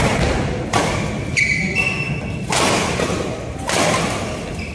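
Badminton rally: rackets hitting the shuttlecock, six sharp hits roughly a second apart, each with a short echo.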